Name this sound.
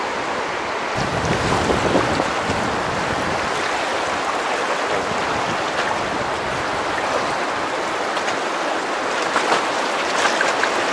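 river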